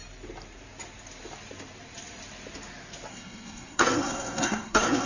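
Serving spoon working cooked rice in a steel bowl: light clicks and scoops, then two loud scraping strokes against the bowl about four and five seconds in.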